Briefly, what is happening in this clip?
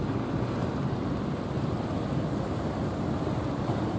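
Continuous roar of heavy surf breaking on the shore, steady and unbroken.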